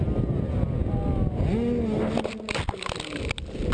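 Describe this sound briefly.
Suzuki RM85 two-stroke dirt bike engine revving up and down under hard riding, with wind buffeting the helmet microphone.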